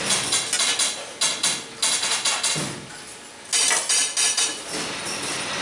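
Light metallic clicking and clatter in a brush workshop, many quick clicks at first, then from a little past halfway a regular run of louder taps, about three a second.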